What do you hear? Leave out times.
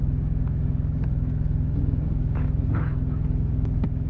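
Steady low hum of a semi-truck's diesel engine idling, heard inside the sleeper cab, with a few light knocks and rustles of movement over it.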